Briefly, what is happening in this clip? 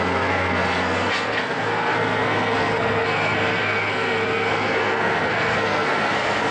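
Heavy diesel engines of a road grader and front loader running as they work along the road clearing snow.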